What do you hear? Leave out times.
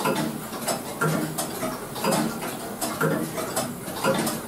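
Antique longcase clock's 8-day movement ticking: a steady, even tick-tock of the pendulum and escapement.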